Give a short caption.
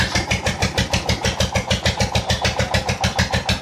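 Engine of a tube-well boring rig running steadily, with an even, rapid chugging beat and a faint whine over it.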